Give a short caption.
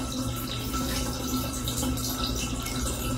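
Pages of a picture book being turned by hand.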